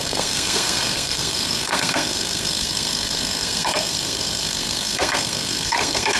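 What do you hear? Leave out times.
Keys pressed on a ZX Spectrum computer keyboard while typing a command.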